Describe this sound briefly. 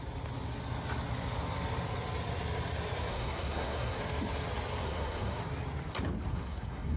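2011 Chevrolet Silverado's 4.3-litre V6 gas engine idling steadily.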